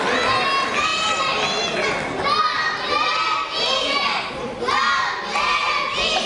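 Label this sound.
children shouting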